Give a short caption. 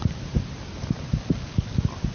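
Heartbeat picked up close to the body.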